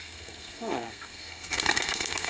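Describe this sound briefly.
Pigeon taking off.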